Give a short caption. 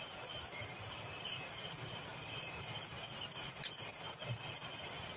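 Night insects, crickets, chirping in a steady, evenly pulsing high-pitched chorus.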